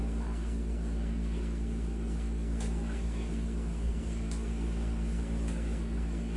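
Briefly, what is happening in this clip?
Steady low hum of a wall-mounted room air conditioner running, with a few faint clicks.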